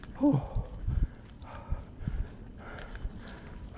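A cyclist out of breath after a hard uphill climb: a falling "whew", then about three heavy, gasping breaths. Low knocks from the mountain bike rolling over the dirt trail come in about a second in.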